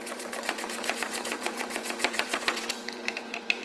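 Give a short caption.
Hand ratchet clicking rapidly as it backs out a Torx door hinge bolt on a Jeep Wrangler.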